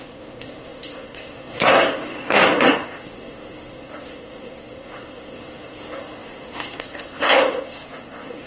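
Black vinyl electrical tape being pulled off the roll and wound around a PVC pipe piece: a few short ripping pulls, two close together about one and a half to two and a half seconds in and another near the end, with small handling clicks between. A faint steady electrical hum underneath.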